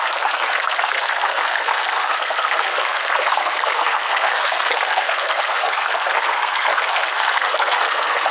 Derrysallagh, Geevagh, Co. Sligo, Ireland - Babbling Stream
Recorded in the middle of a calm sunny day. Zoom H1 positioned as close to the surface of the stream as possible.
Connacht, Ireland, 19 June 2019